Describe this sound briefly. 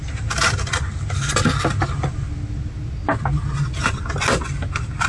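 A HeroClix booster's cardboard box and packaging being opened by hand: scattered tearing, scraping and crinkling, with a few sharp clicks.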